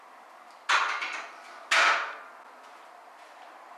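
Two sharp metal clanks about a second apart, each ringing briefly: an iron weight plate being loaded onto a barbell.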